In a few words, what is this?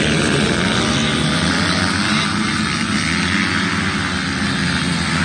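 quad bike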